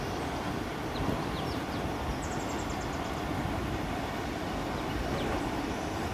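Outdoor ambience: a steady rushing noise with an irregular low rumble, with a few faint, high bird chirps, including a quick series of short chirps about two and a half seconds in.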